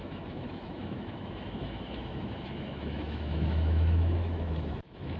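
A car driving on a wet road in rain, heard from inside the cabin: steady engine and tyre noise. A low engine drone swells about two and a half seconds in, and the sound cuts out abruptly near the end.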